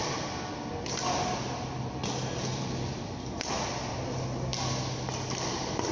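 Badminton rally in a large sports hall: sharp racket strikes on a shuttlecock, about seven of them a second or so apart, with thuds of footwork on the court floor. A steady low hum runs underneath.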